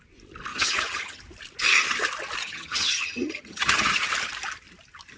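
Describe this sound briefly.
Water splashing and sloshing in a shallow inflatable paddling pool as a child moves and kicks in it. It comes in bursts.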